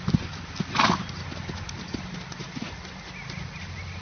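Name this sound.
horse hooves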